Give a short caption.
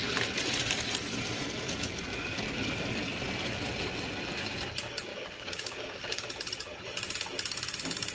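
Motorized toy trains whirring along plastic track with constant rattling and clicking.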